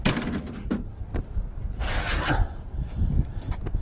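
Desktop computer tower cases being shifted and handled by hand, plastic and metal knocking together: a sharp knock just after the start, a few light clicks, then a scraping rush about two seconds in.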